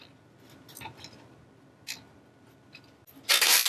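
A few faint clicks of small bolts being handled, then, about three and a half seconds in, a ratchet wrench clicking rapidly and loudly as it runs in the front timing cover bolts on a 948cc A-Series engine.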